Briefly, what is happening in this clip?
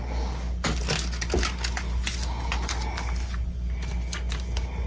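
Baseball trading cards and their packaging being handled.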